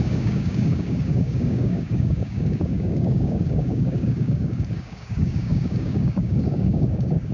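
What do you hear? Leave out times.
Wind buffeting an outdoor phone microphone: a loud, gusting rumble.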